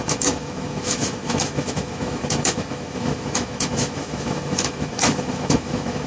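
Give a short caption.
Irregular clicking from operating a laptop while setting up an SDR receiver program: over a dozen sharp single clicks spaced unevenly, over a faint steady hum.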